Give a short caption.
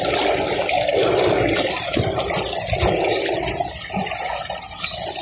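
Small waterfall spilling over stacked stone into a garden koi pond, splashing steadily.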